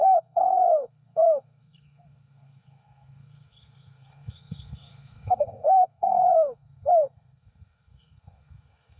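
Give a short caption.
Spotted dove cooing.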